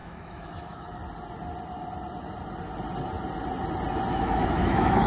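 Heavy truck approaching on a highway and passing close by, its engine and tyre noise building steadily to a peak in the last second as it goes past.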